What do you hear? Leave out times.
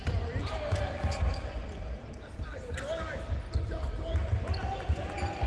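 Basketballs bouncing on a hardwood court during a practice drill, a steady stream of thuds, with voices calling out over them.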